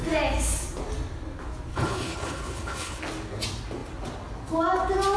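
A young girl's voice calling out a few short words, with a few soft knocks and shuffling steps on a concrete floor in between.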